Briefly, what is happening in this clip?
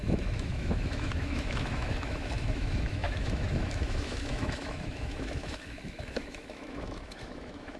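Cross-country mountain bike rolling along a dirt trail.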